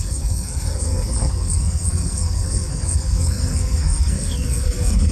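An insect chirping in a steady, high-pitched rhythm, about three chirps a second, over a faint low rumble.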